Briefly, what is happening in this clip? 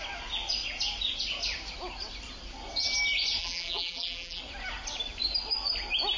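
Many songbirds chirping and trilling at once, their short high calls overlapping and coming and going in waves.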